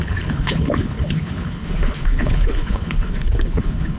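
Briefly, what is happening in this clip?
Water lapping at a rocky lakeshore under a low rumble, with scattered small clicks from a fishing rod and spinning reel being handled.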